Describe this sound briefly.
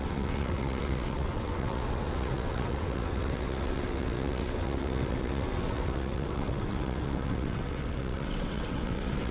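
Bajaj Pulsar NS200 single-cylinder motorcycle engine running under a rider.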